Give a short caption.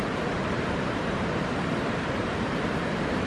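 Steady, even rushing noise with no distinct tones.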